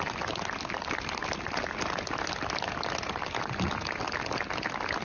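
Large crowd applauding: many hands clapping in a dense, irregular patter.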